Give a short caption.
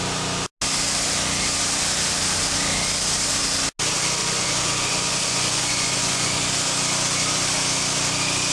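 Electric tempe chip slicing machine running.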